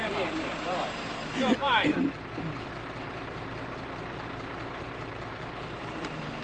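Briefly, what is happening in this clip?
Crane truck's engine running steadily to drive its hydraulic loader crane as it lowers a strapped load of concrete slabs.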